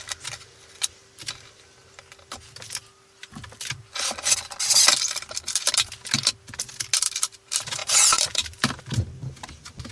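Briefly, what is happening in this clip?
Metal latch hardware and screws being handled and fitted against a wooden crate lid.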